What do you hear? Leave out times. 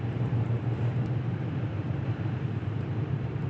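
Steady low drone of a moving bus heard from inside the cabin: engine and road noise.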